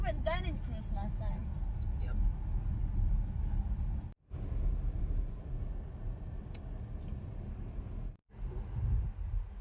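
Car cabin noise while driving: a steady low road and engine rumble, with a voice briefly at the start. The sound cuts out for a moment twice.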